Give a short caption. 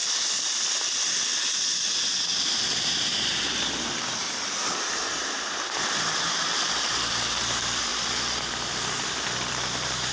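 Steady rain hissing down on a road, mixed with the swish of tyres on wet tarmac as vehicles pass.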